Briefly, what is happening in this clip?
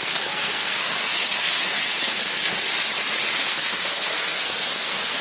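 Steady rush of a small mountain stream pouring over rock in a short cascade.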